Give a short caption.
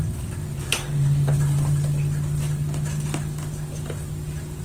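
Small kitten paws pattering and clicking on a hardwood floor and wire crate.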